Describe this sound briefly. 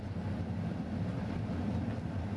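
Passenger train running along the line, heard from aboard a coach: a steady low rumble of wheels on the rails, with a few faint clicks.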